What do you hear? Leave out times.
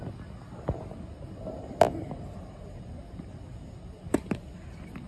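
Tennis ball bounced on a hard court before a serve.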